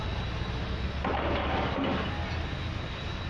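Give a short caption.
Steady low hum of a running engine in the background.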